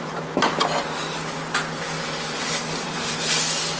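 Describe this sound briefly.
Knives being dipped into a glass jar of boiled linseed oil: a few light clicks of the knife against the glass early in.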